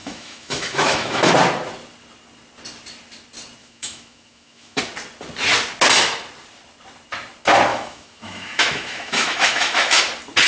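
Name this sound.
tools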